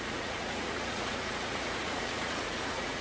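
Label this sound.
ambient noise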